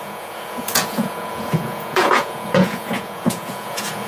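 Kitchen knife chopping a ball of squeezed, blanched spinach on a wooden cutting board: a few irregular knocks of the blade on the board, the loudest two a little past two seconds in and just under three seconds in.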